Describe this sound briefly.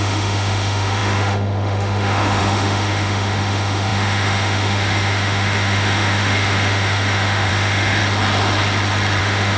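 Hot-air rework station blowing on the board to desolder a surface-mount IC: a steady rushing hiss over a low hum, growing louder as the nozzle is brought in closer.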